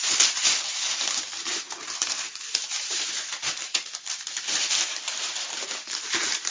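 Small clear plastic bags of diamond-painting rhinestones crinkling as they are handled: an irregular run of crackles.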